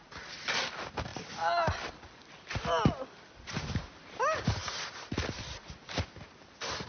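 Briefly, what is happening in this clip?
A snow shovel scraping and pushing through snow in several separate strokes, with feet crunching in the snow and short vocal exclamations of effort between strokes.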